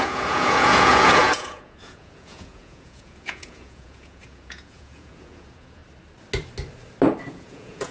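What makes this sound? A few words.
drill press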